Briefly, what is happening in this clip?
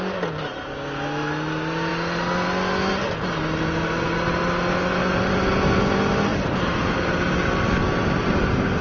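Motorcycle engine accelerating hard through the gears.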